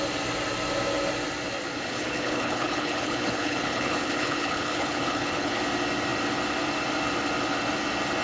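Milling machine spindle running steadily while a drill bit cuts into a cast-aluminium hand wheel. It is an even mechanical hum with several held tones.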